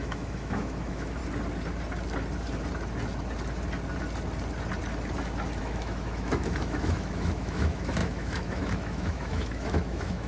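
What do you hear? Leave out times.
Jaw crusher running steadily.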